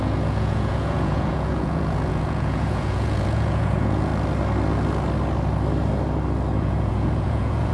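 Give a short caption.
Single-engine piston airplane engine and propeller running steadily, heard from inside the cabin during the takeoff run.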